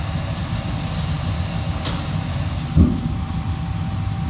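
Steady low rumble of a commercial kitchen's gas wok burners and extractor hood running, with a couple of light clicks and a single low thump about three seconds in.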